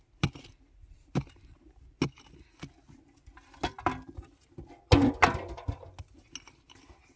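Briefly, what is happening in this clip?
Hand digging in dry, stony earth.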